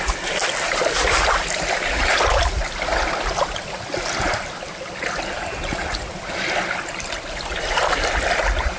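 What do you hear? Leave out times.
Small waves lapping and trickling at the sandy edge of Lake Superior, an irregular soft splashing.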